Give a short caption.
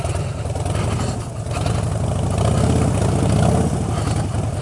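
Harley-Davidson Street Bob's V-twin engine idling.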